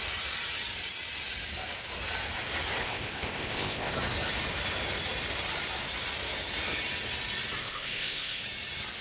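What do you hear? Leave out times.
Loaded steel coal hopper cars of a freight train rolling past: a steady rumble of wheels on rail with a high hiss and occasional clicks.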